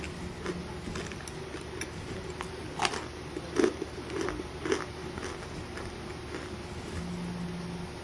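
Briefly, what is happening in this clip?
Chunks of cornstarch being bitten and crunched.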